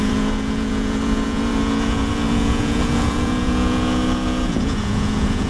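2021 Aprilia Tuono motorcycle engine pulling under acceleration, its pitch rising slowly and then dropping abruptly about three quarters of the way through at an upshift. Wind rushes over the helmet-mounted camera throughout.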